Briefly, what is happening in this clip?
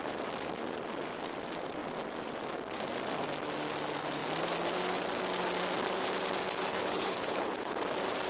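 Onboard sound of a radio-controlled E-flite Maule M7 model plane in flight: steady wind rush over the camera with the hum of its electric motor and propeller underneath.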